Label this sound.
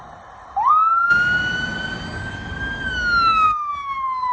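siren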